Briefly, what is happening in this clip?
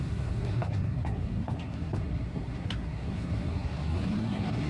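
Street traffic running steadily, with voices in the background.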